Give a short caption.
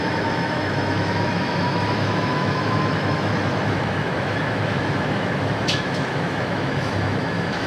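Tatra T6A5 tram running, a steady rumble under the electric traction whine.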